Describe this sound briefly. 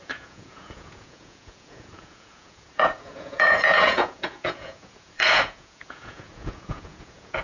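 Aluminium frame rails and small screws of a laser engraver kit being handled and fitted together on a table: irregular metal clinks, knocks and rattles, some in quick clusters with short pauses between.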